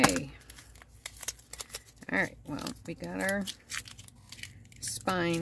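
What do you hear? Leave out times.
Brown paper strip being handled and pressed onto a book cover's spine, with crackling and tearing of paper and small scissors snipping off the excess, as a string of sharp clicks and rustles.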